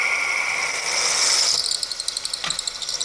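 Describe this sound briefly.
Drill bit cutting a pilot hole in cast iron on a milling machine, giving a steady high-pitched squeal.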